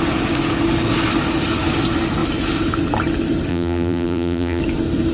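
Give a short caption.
Water being poured from a glass into a stainless steel pot of sautéed vegetables.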